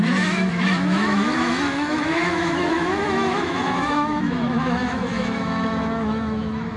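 Autocross race cars' engines running hard around a dirt circuit, several engine notes overlapping, their pitch rising and falling with throttle and gear changes.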